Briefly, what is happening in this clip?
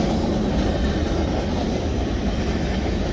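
Freight train cars rolling past close by, their wheels clacking over the rail joints in a steady, loud run of rail noise.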